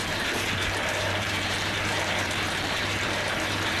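Road bike on an indoor trainer whirring steadily under hard pedalling, its drivetrain and resistance unit giving an even rushing noise over a low hum.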